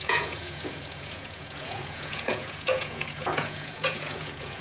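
A spoon stirring chickpeas and spices in a metal pot, knocking and scraping against the pot about a dozen times, over a faint sizzle of the simmering curry.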